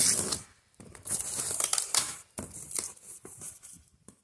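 A cardboard box being handled and opened by hand: irregular rustling, scraping and tearing of cardboard, tape and plastic wrap, loudest in the first half-second.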